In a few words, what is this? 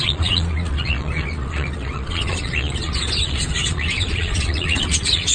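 animal chirps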